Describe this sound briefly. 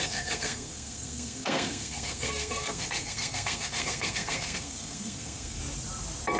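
Hand wire brush scrubbing the pad slide surfaces of a 1998 Ford Taurus rear brake caliper bracket clean so the pads can slide freely.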